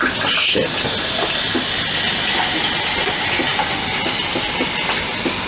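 Carbonated sparkling water poured from a can into a glass, with a louder splash about half a second in, then steady fizzing with small crackling pops of bubbles.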